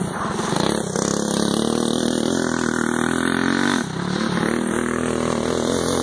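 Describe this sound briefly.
Go-kart engine running hard around a dirt track.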